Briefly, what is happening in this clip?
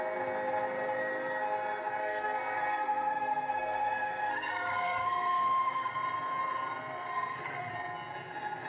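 Amplified strings of a stripped grand-piano frame, worked by hand to make layered, sustained drone tones that shift slowly.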